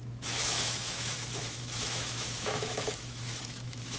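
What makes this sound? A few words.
handling noise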